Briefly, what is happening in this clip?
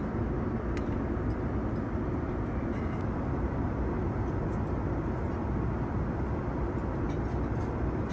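Steady cabin noise of a Boeing 787-9 airliner in flight: the even rush of airflow and engines heard inside the cabin, with a few faint clicks.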